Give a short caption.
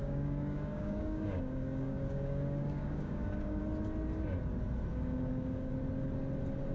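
Audi B9 RS4's twin-turbo V6 with a Milltek exhaust, heard inside the cabin, accelerating hard up through the gears. The pitch rises.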